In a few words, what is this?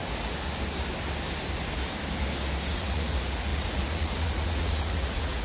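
slingshot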